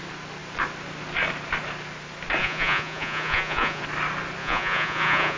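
Young jaguar and snow leopard cubs tussling: an irregular run of about eight sharp knocks and thumps over a steady low hum.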